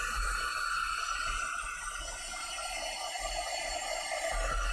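Small handheld craft heat tool running steadily, blowing air to dry chalk paste on a silk-screen transfer.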